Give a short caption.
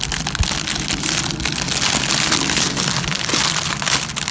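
Clear cellophane treat bag crinkling as it is handled and filled with cookies.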